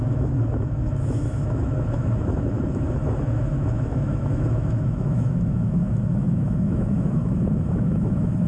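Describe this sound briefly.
Loud, steady wind buffeting on a bike-mounted camera's microphone, with the rumble of road-bike tyres on asphalt, during a group road race at about 20 mph.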